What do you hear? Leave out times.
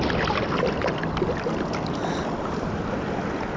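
Steady rush of a trout river's current in the shallows.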